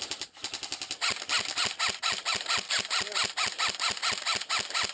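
Airsoft rifle firing on full auto: a short fast burst, then after a brief break a long, steady string of sharp shots at about six or seven a second.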